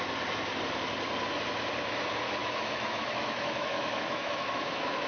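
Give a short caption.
Kawasaki ZX-6R's inline-four engine idling steadily.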